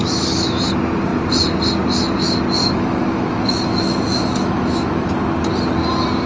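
Steady cabin noise of an Airbus A320-family jet airliner in cruise: an even rush of engine and airflow noise with a steady low hum.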